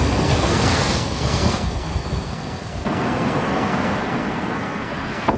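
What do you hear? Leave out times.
Strong gale-force wind blowing across a phone microphone: a loud rushing noise with deep, uneven buffeting. The sound shifts abruptly several times.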